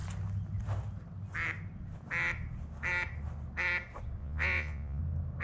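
A duck quacking on the water: about six single quacks in a steady series, roughly one every three-quarters of a second, starting about one and a half seconds in. A couple of footsteps on grass come before the quacks.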